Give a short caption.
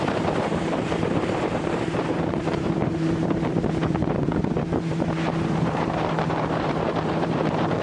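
Motorboat under way at steady speed: a constant engine hum under loud wind buffeting the microphone and water rushing past the hull.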